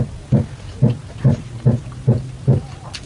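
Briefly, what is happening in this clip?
Close-up chewing of fried chicken with the mouth closed.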